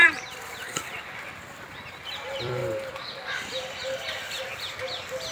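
A goat kid bleats with a quavering cry that cuts off abruptly under half a second in. Small birds then chirp faintly in quick, short notes.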